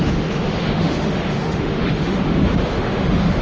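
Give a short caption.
Wind buffeting the microphone in a steady rumble, with faint crunching footsteps on a gravel path.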